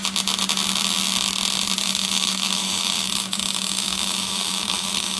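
A steady hiss with a low, even hum beneath it, pulsing a few times in the first second.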